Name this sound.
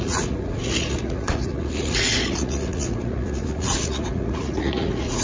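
trading cards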